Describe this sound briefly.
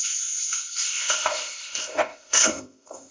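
Onions, garlic and ground meat frying in an aluminium pot, stirred with a metal spatula that scrapes and clinks against the pot.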